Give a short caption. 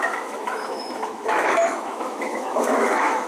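Demolition noise: broken concrete and masonry clattering and grinding as an excavator works a collapsed building, with a few louder crashes.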